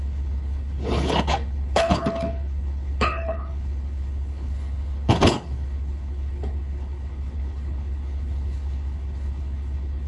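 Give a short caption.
Metal engine parts clinking and knocking as an aluminium cylinder head with its rocker arms is handled on a workbench.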